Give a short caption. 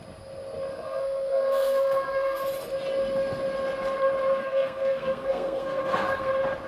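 A tram passing.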